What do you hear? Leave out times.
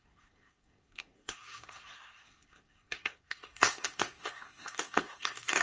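Black plastic packaging wrap being slit with a small safety cutter and torn and peeled back by hand: irregular crinkling, tearing and scraping.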